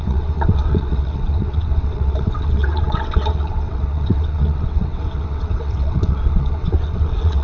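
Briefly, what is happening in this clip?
Water lapping and gurgling against a paddleboard's hull as it glides, over a low steady rumble of wind with small scattered water ticks.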